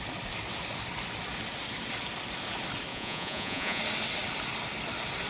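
Water jetting from a hose and splashing onto a pickup truck's metal poultry cage and body: a steady rushing spray.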